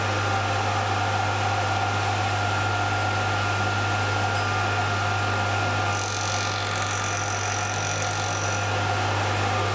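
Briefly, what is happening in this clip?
Motor-driven wheel-cutting spindle on a watchmaker's lathe running with a steady hum while cutting teeth in a brass clock wheel.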